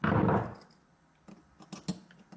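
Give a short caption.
Hand work on a small carburetor on a wooden workbench.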